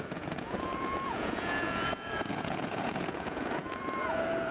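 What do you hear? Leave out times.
Large fireworks display in a heavy barrage: a dense, unbroken run of shell bursts and crackling, with several short high whistles riding over it.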